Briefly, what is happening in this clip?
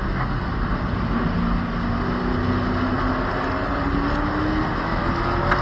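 Stock car race engines running at speed in a pack, heard from the car's roof, with the engine pitch climbing as the cars accelerate out of the turns, over a steady rush of noise.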